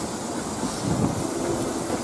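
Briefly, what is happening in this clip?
Steam locomotive 45231, an LMS Black Five 4-6-0, standing at a platform and hissing steam.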